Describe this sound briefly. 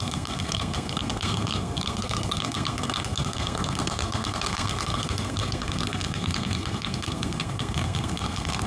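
Fingernails tapping and scratching quickly on an LED face mask, a dense, uneven run of small clicks.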